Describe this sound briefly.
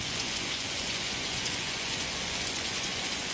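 Torrential rain pouring onto a flooded street and pavement: a dense, steady hiss full of fine drop patter.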